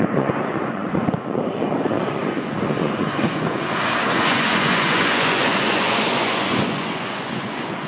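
Twin-engine jet airliner on final approach passing low overhead: the engine noise builds to a loud rush about three and a half seconds in as it passes over, then fades away behind. Wind buffets the microphone throughout.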